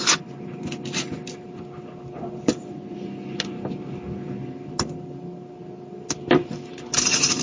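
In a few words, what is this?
sandpaper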